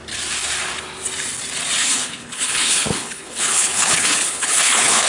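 Slalom skis carving turns on snow, the edges scraping in swells with each turn and growing louder as the skier comes closer, with a dull knock about three seconds in.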